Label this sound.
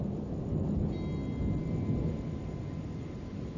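thunder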